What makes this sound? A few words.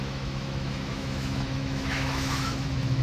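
hum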